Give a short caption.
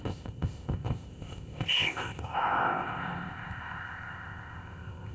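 A house cat batting and grabbing at a bare hand: scattered soft taps and scuffs of paws against skin, over a steady low hum.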